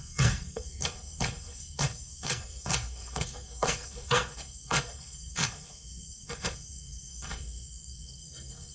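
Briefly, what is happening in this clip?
Steady insect chorus in several high, unbroken tones.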